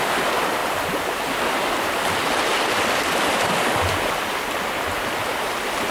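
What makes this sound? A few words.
ocean waves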